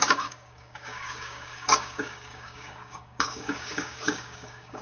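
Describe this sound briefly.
Metal spatula scraping and clinking irregularly against a wok while stirring and mashing salted egg in melted margarine, with a few sharp knocks. Faint sizzling from the foaming fat.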